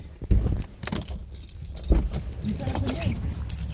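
Handling noise from a phone being moved against clothing: irregular rubbing, scraping and knocking with small clinks. Faint voices come in about three seconds in.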